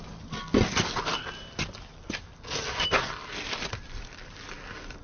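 A heavy Dayton-style truck wheel and tyre being worked off its rusty hub by hand: metal clunking and scraping as the rim shifts and slides free, with a few knocks and footsteps. The loudest clunk comes right at the start.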